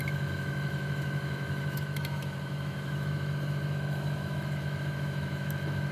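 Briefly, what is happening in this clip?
A machine running steadily.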